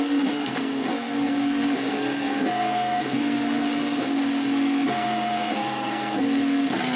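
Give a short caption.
Dual-extruder MakerBot Replicator 3D printer running: its stepper motors whine in tones that jump from pitch to pitch as the print head moves through the print, over the whir of the extruder cooling fans.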